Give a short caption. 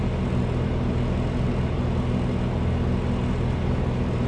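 City road traffic heard from a car: an even rush of traffic noise with a steady low engine hum.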